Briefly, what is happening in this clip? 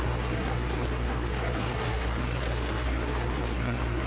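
Paramotor engine and propeller running steadily in flight, a constant engine drone at a held throttle.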